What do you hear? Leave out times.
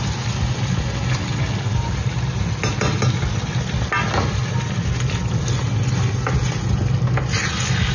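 Chopped tomatoes and canned tuna sizzling in oil in a stainless steel pan while a wooden spoon stirs them, with a few sharp knocks of the spoon against the pan.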